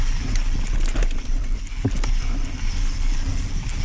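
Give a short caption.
Enduro mountain bike ridden fast down a loamy dirt forest trail: steady low rumble of tyres and wind on the microphone, with frequent clicks and rattles from the bike over the ground.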